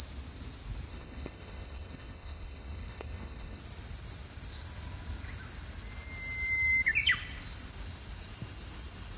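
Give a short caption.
Dense, steady high-pitched chorus of summer insects, shrilling without a break.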